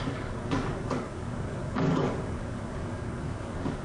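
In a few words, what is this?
terrarium lid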